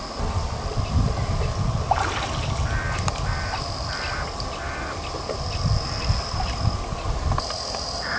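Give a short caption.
Outdoor riverside ambience.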